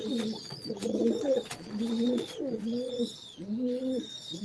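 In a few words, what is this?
pigeon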